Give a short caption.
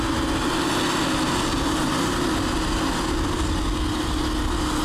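Claas Jaguar forage harvesters chopping maize at working speed: a steady, loud drone of engine and cutterhead with tones that drift slowly in pitch, mixed with tractor engines running alongside.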